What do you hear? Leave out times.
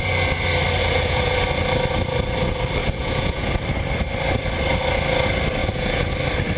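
Suzuki SV650's V-twin engine running at a steady cruise as the motorcycle rides along, its pitch holding fairly even, over a constant rushing noise.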